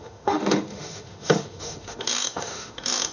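Ratchet wrench clicking in several short bursts as it tightens the cap of an engine-mounted oil filter housing.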